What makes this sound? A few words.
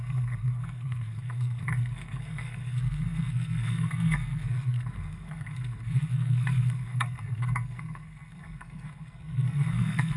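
wind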